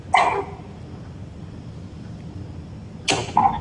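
A brief, sharp vocal sound from a person, cut off quickly, about a third of a second in. A second short, sharp burst comes near the end, just before speech resumes. Faint room noise lies in between.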